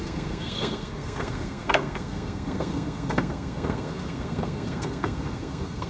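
Footsteps on a wooden plank walkway: a loose series of short knocks, some about half a second apart, over a steady low rumble.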